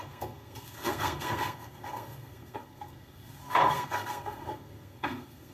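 Knife cutting frozen meat on a cutting board: scattered knocks and a stretch of scraping, with one sharp, loud knock about three and a half seconds in.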